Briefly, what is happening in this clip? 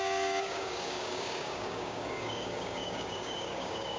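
Plasser & Theurer Dynamic Stopfexpress 09-4X track tamping machine at work: a steady mechanical din from the machine and its tamping units working the tines into the ballast.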